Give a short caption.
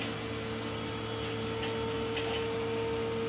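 Asphalt paver working as a dump truck feeds it asphalt: a steady machine drone with a high whine that wavers a little, and faint scattered ticks.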